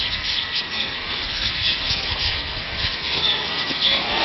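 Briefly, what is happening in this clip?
Small birds chirping and twittering in a busy chorus of short rising and falling calls, over a steady high thin tone.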